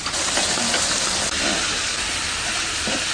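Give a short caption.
Food frying in hot oil in a cooking pan: a steady sizzle, with stirring and occasional clicks of the spatula against the pan. The sizzle changes abruptly a few times.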